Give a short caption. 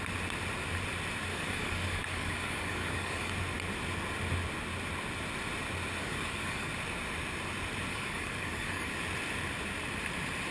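Sea waves washing up the beach, heard faint and muffled through a GoPro's waterproof housing, with a dozen or so sharp ticks scattered through it.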